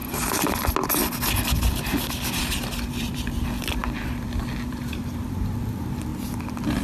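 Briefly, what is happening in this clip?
Plastic spoon scraping and scooping through cornstarch powder and chunks in a glass bowl.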